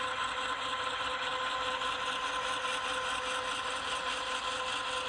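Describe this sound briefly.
Sound decoders (ESU LokSound v5) in HO-scale GE AC4400CW model locomotives playing diesel prime-mover sound through their small onboard speakers. The engine sound runs steadily with a fast, even pulse and a constant hum.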